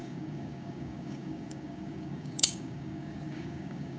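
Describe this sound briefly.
Small sharp metallic clicks of tweezers and lock pins being handled while the pins are taken out of a Metal X6V pin-tumbler lock cylinder.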